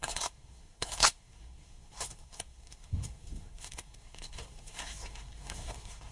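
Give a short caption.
Plastic cling film being cut and torn off the roll with a knife and crinkled as it is pressed over a foam tray.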